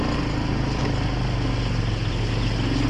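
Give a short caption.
ATV engine running steadily at low speed as the quad rolls along a dirt track.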